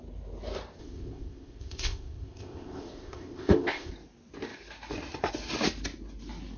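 Scattered light clicks and papery rustles of a watch box and its packaging being handled, with a sharper click about three seconds in.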